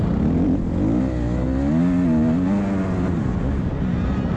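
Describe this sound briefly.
Motocross dirt bike engine revving up and easing off several times, its pitch rising and falling with the throttle.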